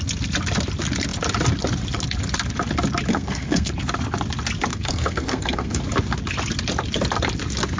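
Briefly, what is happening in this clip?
Small live fish flapping and splashing in the shallow water of a boat's fish compartments, with water trickling and sloshing and many small irregular taps and splashes over a steady low rumble.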